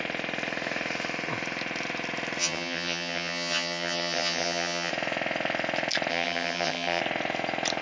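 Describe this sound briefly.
A steady motor hum.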